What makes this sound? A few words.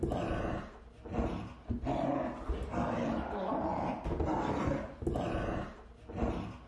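dog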